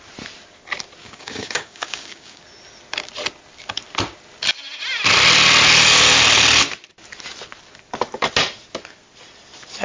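Cordless drill-driver running steadily for about a second and a half, driving a wood screw through a wooden batten into a plywood panel, then stopping suddenly. Light knocks and clicks from handling the wood and drill come before and after.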